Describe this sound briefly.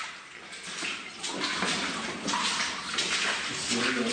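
Footsteps splashing through shallow water on a mine tunnel floor, an irregular run of wet steps.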